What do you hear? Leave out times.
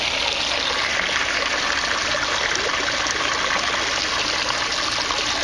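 A steady stream of water pouring from the lip of a plastic barrel and splashing into the surface of an aquaponics fish tank that is filling close to overflowing.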